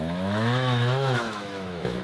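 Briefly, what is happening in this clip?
Trials motorcycle engine worked in short throttle blips as it climbs over rocks, the revs rising and falling again and again, with sharp knocks in between.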